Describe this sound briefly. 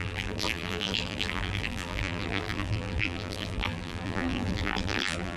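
Close-up chewing of a soft burger bun and filling, with wet mouth clicks and smacks over a steady low hum.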